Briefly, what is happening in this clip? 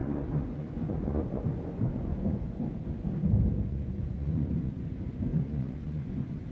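Thunderstorm: steady rain with rolling thunder.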